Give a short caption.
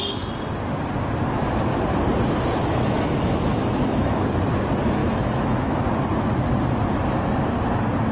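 City road traffic: a steady wash of car, van and truck engine and tyre noise.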